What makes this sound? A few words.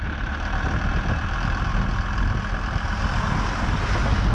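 vehicle engine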